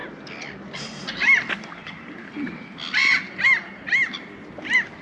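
Gulls calling over open water: a string of short, harsh, arched calls, a few scattered at first and then about two a second from roughly two and a half seconds in.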